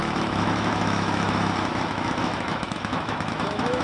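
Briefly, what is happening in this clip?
OS-91 four-stroke glow engine with a 14-inch propeller on a large control-line model airplane, held on the ground and running at a steady low speed ahead of launch.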